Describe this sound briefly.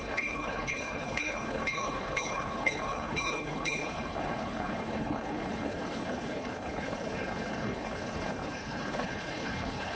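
A locomotive-hauled train passing close by, its wheels clattering over the rail joints.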